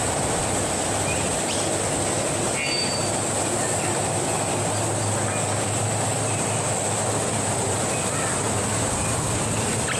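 Steady forest background hiss with a high, even band of sound and a few faint, brief bird notes. Near the end, a rapid rattling train of pulses as a three-wattled bellbird starts to call.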